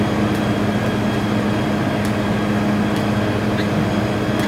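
Steady low hum with an even hiss from the room's air conditioning, with a few faint ticks.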